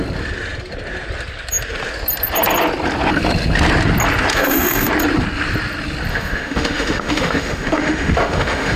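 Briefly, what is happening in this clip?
Mountain bike riding down a dirt trail: tyres rumbling over dirt and rocks with a steady clatter of chain and frame, the loudness rising and falling with the terrain.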